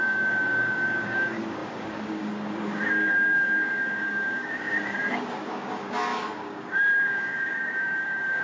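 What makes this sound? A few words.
tone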